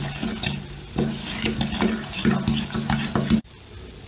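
A metal fork stirring and beating a runny melted butter-and-sugar mixture in a stainless steel pot, scraping against the pot about twice a second. The stirring stops suddenly near the end.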